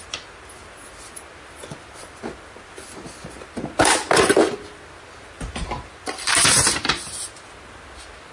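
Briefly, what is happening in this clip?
Hard plastic clicks and rattles as the housing and back cover of a Yard Sentinel ultrasonic pest repeller are handled.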